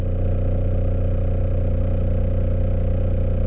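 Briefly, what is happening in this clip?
Car engine idling steadily after a cold start, left running to warm the engine oil.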